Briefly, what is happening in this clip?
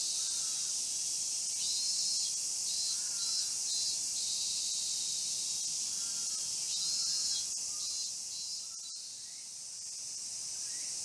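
Loud, steady high-pitched buzzing chorus of cicadas.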